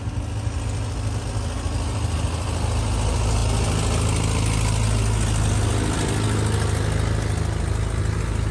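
Diesel engine of a Hino light truck running as the truck drives past close by, with tyre noise on the road. It grows louder to a peak about four and a half seconds in, then eases off as the truck pulls away.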